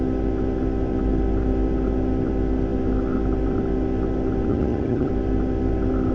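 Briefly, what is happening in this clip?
A steady hum made of several held tones over a low rumble, unchanging throughout.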